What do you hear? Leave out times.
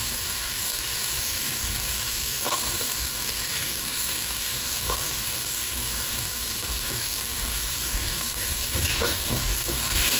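Diced carrots and peas sizzling in hot oil in a nonstick pan, stirred now and then with a silicone spatula that scrapes and taps against the pan.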